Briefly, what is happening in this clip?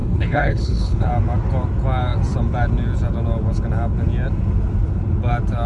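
Steady low rumble of a car being driven, heard inside the cabin, under a man talking intermittently.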